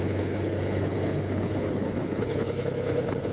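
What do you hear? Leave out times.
Honda Crosstourer's V4 engine running while the motorcycle rides along at a fairly steady pace, its pitch drifting gently up and down with the throttle, heard from a handlebar-mounted camera.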